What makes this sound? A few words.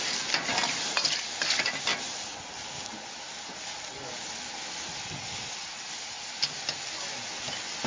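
wok frying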